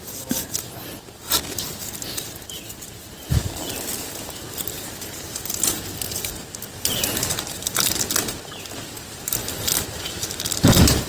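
Clear plastic grafting bag and tie crinkling and rustling as they are handled around a grafted water apple stem, with scattered small clicks. There is a sharp knock about three and a half seconds in and a louder one about ten and a half seconds in.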